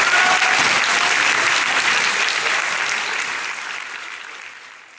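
Audience applause, steady at first, then fading out over the last two seconds before cutting off.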